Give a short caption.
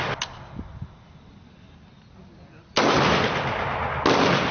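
An M16 rifle is fired in single shots.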